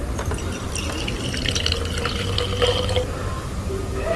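Yeast solution poured from a glass into a glass conical flask: a faint trickle and drip of liquid.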